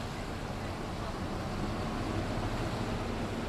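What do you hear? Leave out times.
City bus diesel engine running as the bus drives off and turns, a steady low hum over outdoor traffic noise.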